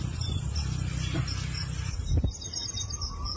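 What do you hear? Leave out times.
Outdoor ambience: a steady run of evenly spaced, high-pitched chirps over a low rumble, with a couple of sharp knocks.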